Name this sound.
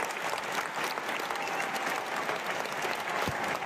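applause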